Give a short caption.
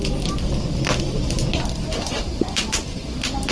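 Wood fire crackling in a wood-fired stove.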